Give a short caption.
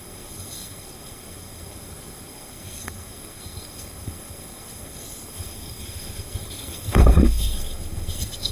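Small titanium framelock flipper knife on a bearing pivot being handled, with a few sharp, thin metallic clicks as the blade snaps open and locks.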